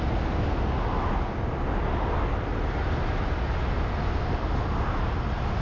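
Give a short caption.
Car on the move: a steady mix of engine and tyre-on-road noise, dominated by a deep rumble.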